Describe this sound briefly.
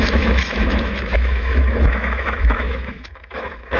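Water rushing and splashing around a surfboard-mounted action camera, with wind buffeting its microphone as a deep rumble.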